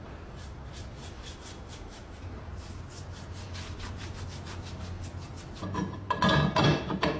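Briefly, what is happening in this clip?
A stiff-bristled brush scrubbing the surface of a cast-iron sad iron in quick repeated strokes.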